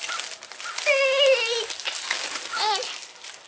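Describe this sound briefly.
Woven plastic sack rustling and crinkling as a motorcycle engine is handled inside it.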